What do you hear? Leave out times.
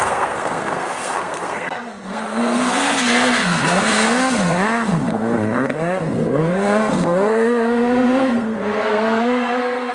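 Rally cars driven flat out on a snow stage, engines revving high and dropping again and again as each car passes. Several cars are heard in turn, with abrupt cuts between them.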